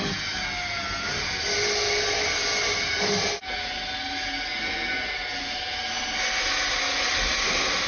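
Dent-repair spotter welding a zigzag copper wiggle wire onto a bare-steel rear fender, making a steady hissing buzz. It is louder in two stretches of about two seconds, and it cuts out sharply for a moment about three and a half seconds in.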